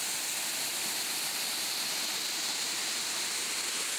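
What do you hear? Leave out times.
Waterfall: several streams of water falling over rock into a pool, a steady, even rush of water.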